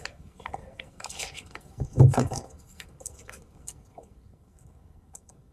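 Paper rustling and pages being handled close to a lectern microphone: scattered small crinkles and clicks, with one louder rustle about two seconds in, thinning out toward the end.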